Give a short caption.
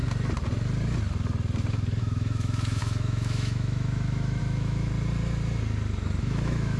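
Bajaj Dominar 400 motorcycle engine running under way off-road, its note rising and falling several times as the throttle changes.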